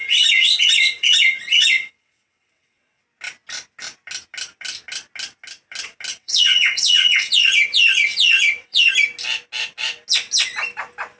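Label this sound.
myna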